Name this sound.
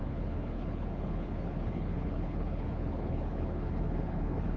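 diesel engine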